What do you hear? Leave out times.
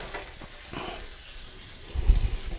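Freshly torch-seared tri-tip steak on a cast-iron griddle, sizzling faintly.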